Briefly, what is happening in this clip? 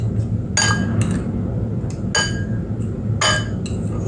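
A metal fork clinking against a bowl as it turns a stick of Spam in beaten egg: a few sharp ringing clinks with lighter taps between.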